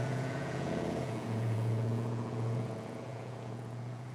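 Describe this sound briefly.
1999 Chevrolet Silverado 2500's 6.0-litre LQ4 V8 exhaust, running through a Summit Racing dual-chamber muffler on a 3-inch Y-pipe, accelerating as the truck pulls away. The exhaust note fades as it drives off.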